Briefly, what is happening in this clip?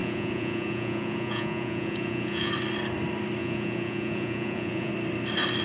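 Hand tap being turned with a T-handle tap wrench, cutting a left-hand thread in 954 bronze: a few light clicks as the wrench is set on.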